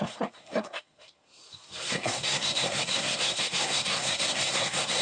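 Hand wire brush scrubbing inside the body of an old bench vise: after a few light knocks, quick back-and-forth strokes of steel bristles on the metal start about one and a half seconds in, clearing grease, muck and rust from the inside.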